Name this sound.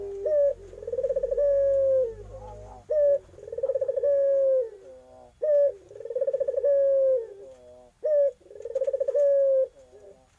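dove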